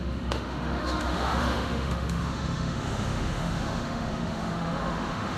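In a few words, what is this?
car engine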